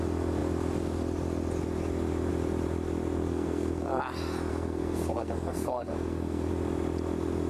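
Yamaha Fazer 250's single-cylinder engine running at a steady highway cruise, an unchanging drone with wind noise rushing over the microphone. Brief voice-like sounds come through about four and five and a half seconds in.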